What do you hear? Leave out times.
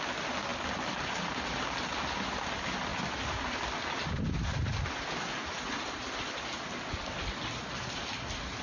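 Steady rain falling on foliage and stone paving.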